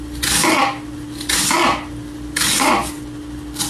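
Kitchen knife slicing lengthwise through peeled ash gourd on a plastic cutting board. Four strokes about a second apart, each a short rasp through the flesh ending in a knock on the board.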